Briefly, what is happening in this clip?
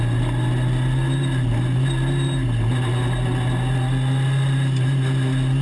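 VW Polo NEZ 1600 rallycross car's 1.6-litre engine heard inside the bare cabin: it idles steadily.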